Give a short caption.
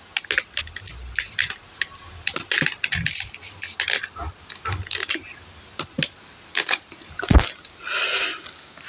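Irregular clicks and taps on a Lenovo laptop's keys and touchpad.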